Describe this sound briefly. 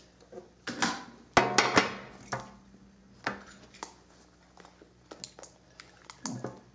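Sealed cardboard card boxes being cut open and handled: a box cutter slitting the seal and wrapping, amid irregular clicks, scrapes, rustling and light knocks of boxes on a glass tabletop.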